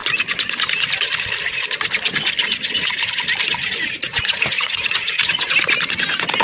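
Fork beating egg batter in a ceramic bowl: rapid, even clicking of the fork against the bowl, several strokes a second.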